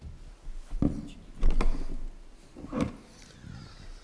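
Handheld microphone being handled and passed over: a few bumps and thuds with rumbling handling noise between them, loudest about one and a half seconds in.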